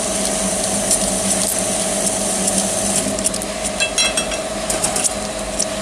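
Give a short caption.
Thread rolling machine running with a steady hum as its two grooved dies roll a thread into a steel rod by cold forming.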